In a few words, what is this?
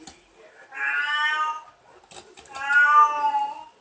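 cat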